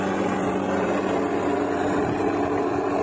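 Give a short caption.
A steady mechanical drone: a low, even hum with a rushing noise over it.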